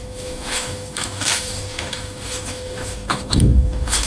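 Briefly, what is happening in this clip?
A folded paper packet rustling and crinkling as it is handled and opened by hand, in short scattered strokes.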